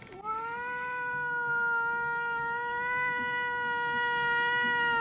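Domestic cat giving one long, drawn-out meow of about five seconds, held at a steady pitch and dipping as it ends.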